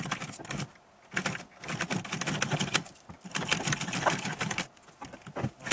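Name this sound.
sewing machine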